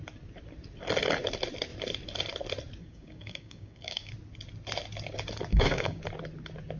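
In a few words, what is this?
chewing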